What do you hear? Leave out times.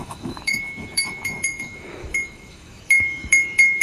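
Metal bell on a cow clanking irregularly as the animal moves. Each clank rings out briefly.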